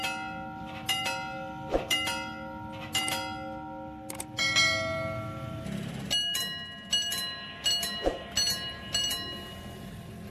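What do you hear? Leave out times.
Railway level-crossing warning bells ringing.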